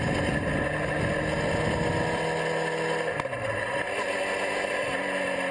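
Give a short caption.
Onboard sound of a sport motorcycle's engine at speed on a race track, its pitch rising and falling as the rider accelerates and eases off through the corners, with a steady rush of wind over the camera.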